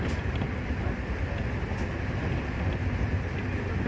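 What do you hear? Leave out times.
Nankai 2000 series electric train running along the line, heard from inside its front cab: a steady rumble of wheels on rail and running gear, with a few faint clicks.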